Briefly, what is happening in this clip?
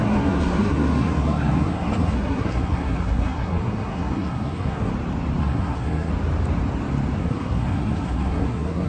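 City street traffic.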